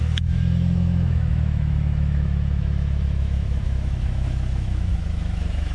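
Jeep Wrangler TJ engine running low and steady while the Jeep crawls over boulders, with one sharp click about half a second in.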